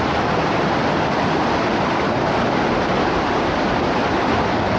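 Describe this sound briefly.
Fast-flowing river rushing steadily over rocks and small rapids.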